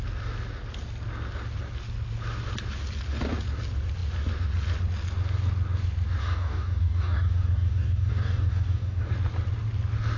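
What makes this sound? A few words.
wind noise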